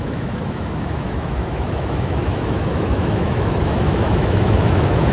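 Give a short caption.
Mountain stream rushing, a steady wash of water noise that grows steadily louder.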